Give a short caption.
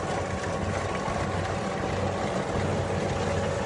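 Kubota DC70 combine harvester's diesel engine and machinery running steadily as it cuts lodged rice.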